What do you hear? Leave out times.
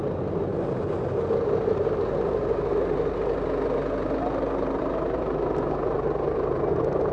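Steady city traffic noise from cars and a truck just ahead in the lane.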